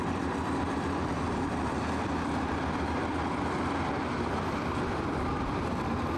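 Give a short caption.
Crawler bulldozer's diesel engine running steadily under load as it pushes a pile of dirt and rock.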